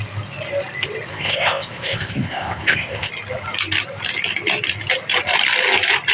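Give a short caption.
Plastic spice sachet crinkling as it is emptied and shaken over chicken in an aluminium karahi, with scattered clicks of a metal spatula on the pan.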